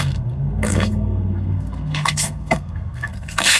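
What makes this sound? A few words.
noise putty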